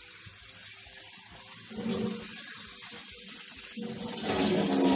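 Kitchen tap water running into a glass jar of cracked green olives held in the sink, filling it with water. The splashing grows louder about four seconds in.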